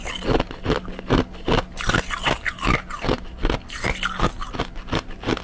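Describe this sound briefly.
Clear ice cubes being bitten and chewed close to a clip-on microphone: a dense, continuous run of sharp crunches and cracks.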